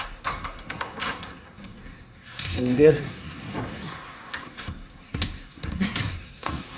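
Irregular metallic clicks and clanks as a four-speed manual transmission is worked loose and pulled out from under a truck by hand.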